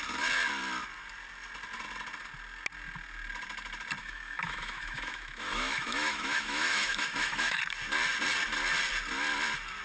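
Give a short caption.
Dirt bike engine being ridden hard, its revs rising and falling as the throttle is worked, with sharp knocks and clatters from the bike hitting bumps on rough ground.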